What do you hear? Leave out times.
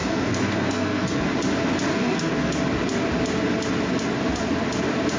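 Hot oil sizzling steadily as sesame-coated rice-flour balls and rings deep-fry in a pan.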